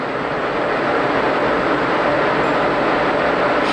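Steady, even hiss and rumble of ambient launch-pad audio during the final countdown, with the rocket's engines not yet lit.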